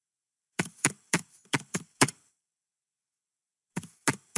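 Computer keyboard keys typed in a quick run of about seven sharp clicks, a pause of over a second, then another run of keystrokes starting near the end.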